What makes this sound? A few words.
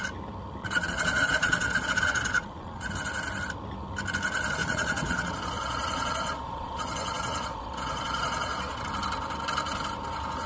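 wood lathe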